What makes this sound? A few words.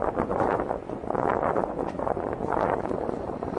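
wind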